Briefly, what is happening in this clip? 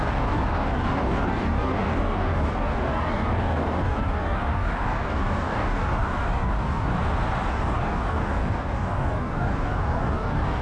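Steady road noise of a car driving: an even hiss of tyres and wind over a low rumble, with no sudden events.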